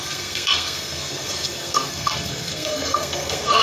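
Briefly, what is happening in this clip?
Steel ladle tapping and clinking against the rim of an aluminium pressure cooker pot, a few separate sharp clicks, as foam is skimmed off boiling dal.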